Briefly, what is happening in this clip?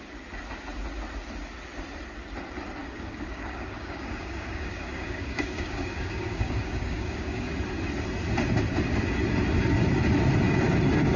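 Steam-hauled passenger train coming out of a tunnel and passing close by.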